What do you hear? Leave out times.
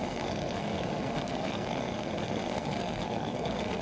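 Handheld propane torch burning steadily with an even rushing noise as it heats a 3/4-inch copper sweat joint to soldering temperature.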